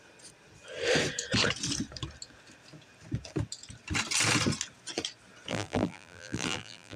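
Scattered rustles, taps and soft knocks of handling: clothes, toys and a closet door being brushed and moved, in short irregular clusters of sound with quiet gaps between.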